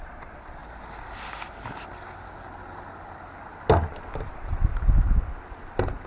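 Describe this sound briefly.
Wooden field gate being worked.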